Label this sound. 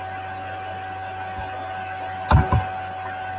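electrical hum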